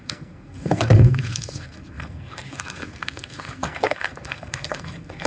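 Glue slime being stirred with a silicone spatula in a bowl as more activator is worked in: soft squelching and scraping with scattered small clicks, and a dull knock about a second in.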